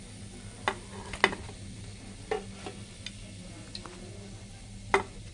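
Hot oil sizzling faintly in a nonstick frying pan as a browned keema patty is lifted out on a spatula. About five sharp taps of the spatula against the pan are spread through it.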